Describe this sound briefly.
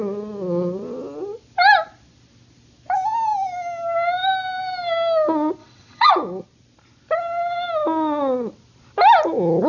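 Small dog 'talking' to beg for treats: a string of about seven howling, whining calls that bend up and down in pitch.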